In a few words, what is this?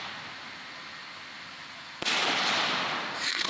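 fireworks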